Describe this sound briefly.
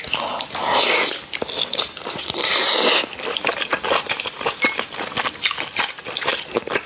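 Close-miked eating of Chinese dumplings dipped in chilli sauce: biting and wet chewing, full of small mouth clicks, with several louder noisy bursts spread through.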